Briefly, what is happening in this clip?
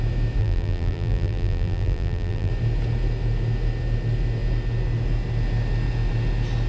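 McDonnell Douglas MD-82's rear-mounted Pratt & Whitney JT8D turbofan running steadily at low taxi power before takeoff, heard inside the cabin right beside the engine: a constant low hum with several steady high whining tones over it.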